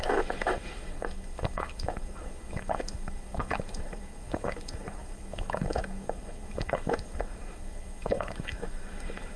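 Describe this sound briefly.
Close-miked mouth sounds of drinking mango pomelo sago through a wide straw: sips, with chewing of the sago and fruit bits, heard as irregular small wet clicks.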